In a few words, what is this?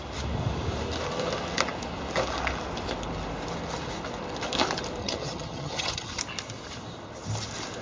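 cardboard tearing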